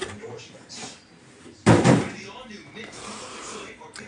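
Cardboard box handled on a table: one sharp thud a little under two seconds in, then softer rustling and scraping.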